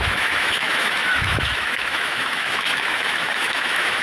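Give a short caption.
Light rain falling on forest leaves, a steady hiss.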